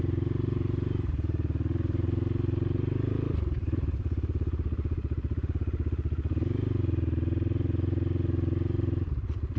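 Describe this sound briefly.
Dirt bike engine running steadily at low speed through mud.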